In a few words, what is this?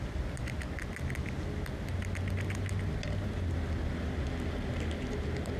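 squirrel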